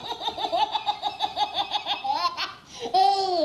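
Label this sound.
baby laughter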